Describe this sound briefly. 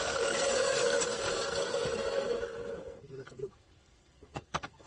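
Ingco 355 mm abrasive cut-off saw starting with a rising whine and running as its Ingco cut-off disc cuts stainless steel pipe.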